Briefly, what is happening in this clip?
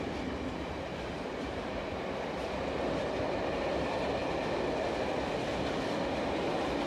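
A freight train of tank wagons, hauled by an EWS Class 66 diesel locomotive, passing through the station. Its wheels rumble steadily on the rails, the sound swelling and easing as the wagons go by.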